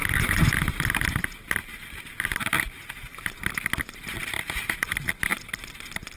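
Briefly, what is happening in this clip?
Mountain bike riding fast down a forest dirt trail: tyres rolling over dirt and leaves, the bike rattling and knocking over bumps, with wind buffeting the microphone.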